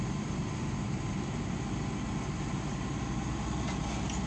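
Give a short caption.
Diesel engine of a John Deere tracked excavator running steadily as it works, with a few short crashes of breaking building debris.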